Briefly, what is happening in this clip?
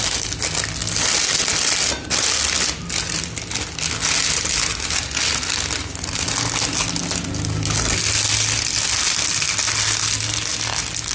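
Butter paper crinkling and rustling as it is folded and pressed by hand around a rolled paratha, swelling and easing unevenly as the hands work it.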